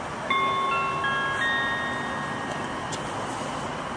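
Station public-address chime: a few ringing notes struck one after another in the first second and a half, each ringing on and fading, the signal that an automated platform announcement follows.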